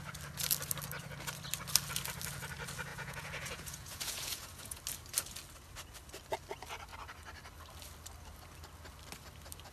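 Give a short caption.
Two Turkish shepherd dogs panting and sniffing as they push through dry brush around a tree stump, with rustling and crackling of twigs and branches.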